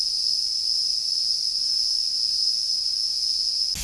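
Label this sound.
nature ambience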